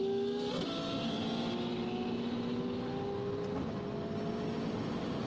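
Ferrari engine accelerating hard, heard from inside the cabin. The pitch climbs and falls back sharply at two upshifts, about a half and three and a half seconds in.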